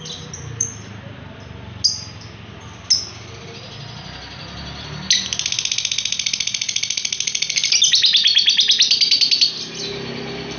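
Fischer's lovebird giving three or four sharp single chips, then about five and a half seconds in breaking into a long, very fast rattling chatter, the 'ngekek' trill, which lasts about four seconds and stops suddenly.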